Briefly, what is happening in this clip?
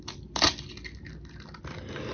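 Shell of a hard-boiled egg cracking and crackling as it is broken and peeled by hand.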